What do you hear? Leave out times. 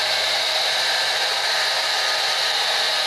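A handheld hair dryer, blowing hot air on fresh paint.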